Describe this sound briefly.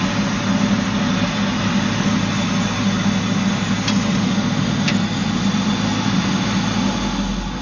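Vehicle engine and road noise heard from inside a moving cab on a gravel farm road, a steady low drone.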